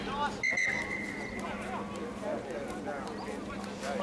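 Referee's whistle stopping play at a scrum: a sharp blast in two quick pulses less than a second in, its note trailing off, with players' and spectators' voices calling around it.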